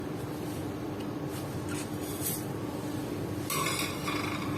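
A quiet kitchen with a faint steady hum, a few soft scrapes, then a single sharp clink with a short ring near the end, as the ceramic plate of dried oregano taps the glass blender jar.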